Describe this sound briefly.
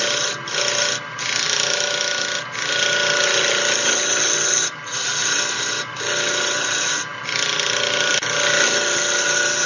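A hand-held turning gouge cuts a large wooden blank spinning on a wood lathe, making a continuous scraping hiss with steady tones underneath.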